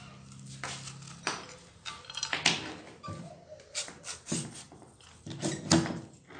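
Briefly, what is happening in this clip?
Rusty metal camera housing being handled and worked apart on concrete.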